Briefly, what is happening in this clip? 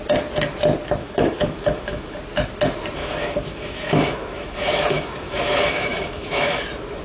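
A spatula stirring sourdough starter of flour and water in a clear container, mixing in the flour, with irregular clicks, knocks and scrapes as it hits and rubs the container's sides.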